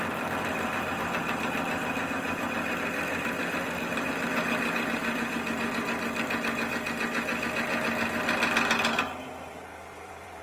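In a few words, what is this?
wood lathe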